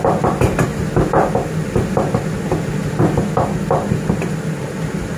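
Spatula knocking and scraping against a granite-coated pan while stirring a minced-meat mixture: quick irregular taps, several a second, thinning out after about four seconds.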